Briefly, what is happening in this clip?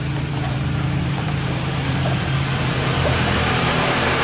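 Hard plastic knocks and clicks as the black air-filter cover of a pressure washer's gasoline engine is handled and fitted back on.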